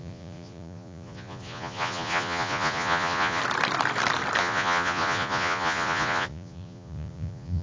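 Audience applauding: many hands clapping, building up about a second in and stopping abruptly with about a second and a half to go.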